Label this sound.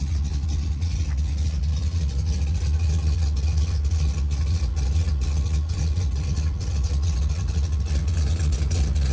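car engine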